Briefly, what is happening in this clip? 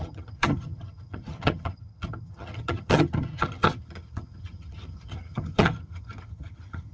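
Plastic trim clips and the inner trim panel of a 2018 Honda Ridgeline in-bed trunk lid being pried loose with a plastic pry tool: a long run of irregular sharp clicks, snaps and knocks.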